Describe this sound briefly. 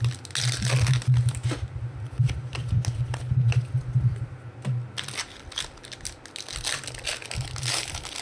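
Trading card pack wrappers and box shrink-wrap being torn open and crinkled by hand, in irregular bursts of crackling and tearing.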